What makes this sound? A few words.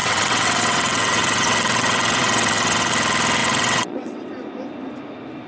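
engine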